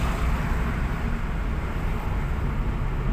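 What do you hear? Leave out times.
Steady low rumble of a moving car heard from inside the cabin: road and engine noise while driving along a highway.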